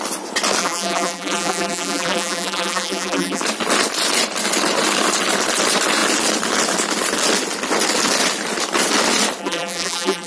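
Thin clear plastic packaging bag crinkling and crackling irregularly as it is slit with a utility knife and pulled open by hand.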